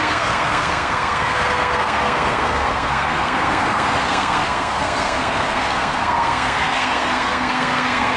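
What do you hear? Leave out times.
Continuous German autobahn traffic: the tyre and engine noise of cars and lorries on a multi-lane motorway, swelling several times as vehicles pass close by, with a faint low hum from one vehicle late on.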